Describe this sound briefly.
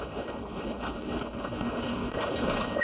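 Electric range's kitchen timer sounding its alarm.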